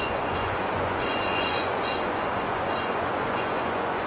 Sasino, coastal forest strip - rattle in the forest
while walking in the woods i noticed these distant clanks breaking through strong wind and leaf rattle. couldn't figure out what it was, a few minute search was not successful. i was walking around it but couldn't quite pinpoint it. a sound secret of the coastal forest.
województwo pomorskie, Polska, 29 June